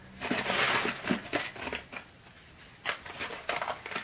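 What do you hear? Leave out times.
Cardboard matchboxes being handled and set down on a wooden tabletop: light rustling, small taps and scrapes.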